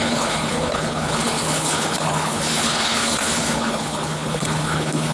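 Giant slalom skis carving on hard-packed snow: a steady hiss broken by sharp knocks about once a second, over a steady low hum. The sound cuts off abruptly near the end.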